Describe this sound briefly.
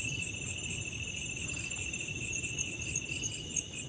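A steady chorus of insects: a fast pulsing trill high up and a steadier shrill tone below it, with a few faint clicks.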